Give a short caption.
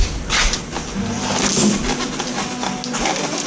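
Unpacking noises from a new compact Magic Chef fridge: short rustles and scrapes as shipping tape is pulled off its door and the door is opened, with plastic wrap crinkling.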